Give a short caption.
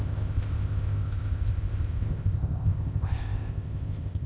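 A small gasoline engine running steadily.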